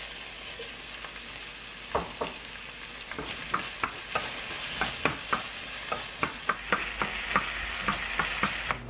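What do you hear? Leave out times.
Sliced onion sizzling in a frying pan while a spatula stirs and scrapes it, with many sharp clicks of the spatula against the pan.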